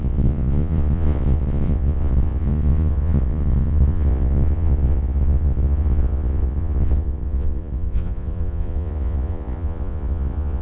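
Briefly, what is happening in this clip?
Honda motorcycle engine running under way, heavy wind rumbling on the helmet-mounted microphone.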